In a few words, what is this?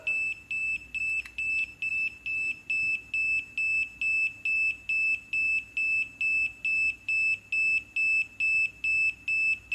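buzzer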